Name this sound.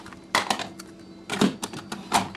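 clicks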